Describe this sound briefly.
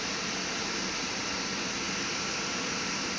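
Automatic shrink-wrapping machine running.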